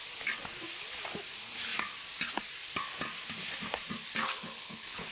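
Chopped beef sizzling in a large wok while it is tossed with two long metal spatulas. The spatulas scrape and clack against the pan at irregular moments over a steady frying hiss.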